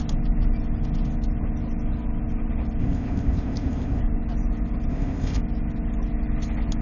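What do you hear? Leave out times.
SJ X2000 high-speed electric train heard from inside the carriage while running at speed: a steady low rumble with several constant hum tones and frequent light clicks and rattles.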